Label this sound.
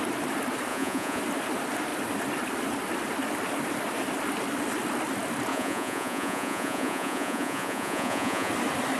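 river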